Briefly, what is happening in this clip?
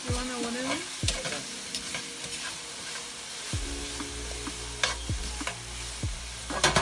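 Cubed chicken breast sizzling in olive oil in a skillet as it is stirred, the utensil knocking and scraping against the pan in many short clicks.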